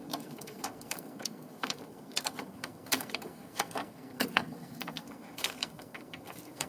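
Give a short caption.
Plastic moisture barrier sheet being peeled off a car door's sticky adhesive, crinkling with many irregular sharp clicks and crackles.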